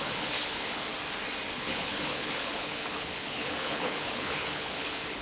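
Pressure washer jet spraying onto a mud-caked truck tire and wheel well, rinsing the mud off: a steady, loud hiss of water spray that starts abruptly as the trigger is pulled, with a faint steady hum beneath.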